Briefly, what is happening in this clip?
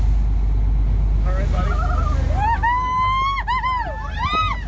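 Wind buffeting the microphone and water rushing along the hull of a moving fishing boat in choppy sea, a steady loud rumble, with voices.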